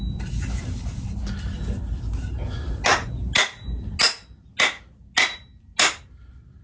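Wooden mallet striking the head of a carpenter's axe on its slip-fit handle, six sharp knocks about 0.6 s apart, seating the head. Faint handling noise comes before the knocks.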